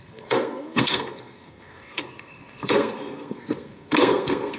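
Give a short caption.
A jack being worked with a long pipe handle to lift a tractor stuck in mud.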